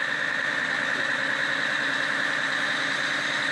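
Aerial ladder fire truck's engine running steadily to power the ladder hydraulics while the boom is being raised, with an even hum and a steady high whine.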